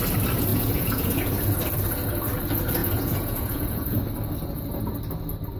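Soak water pouring off overnight-soaked pinto beans, out of a tilted slow-cooker crock past its lid and into a stainless steel sink. It is a steady rush that tapers off near the end as the pot drains.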